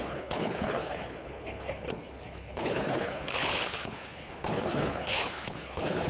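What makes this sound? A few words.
firework cake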